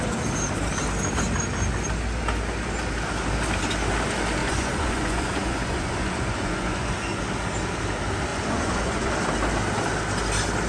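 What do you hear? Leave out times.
Heavy diesel earthmoving machinery running steadily, a deep continuous engine drone, with a few light knocks now and then.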